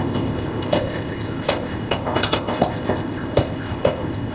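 Sea bass being cut into chunks on a boti, a large curved blade fixed upright: about seven sharp, irregular clicks and knocks, each with a brief ring, as the pieces are pressed through the blade.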